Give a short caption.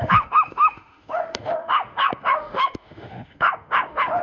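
A small dog barking over and over.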